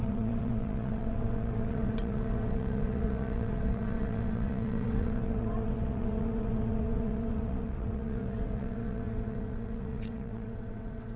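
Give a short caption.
Boat engine running at a steady speed.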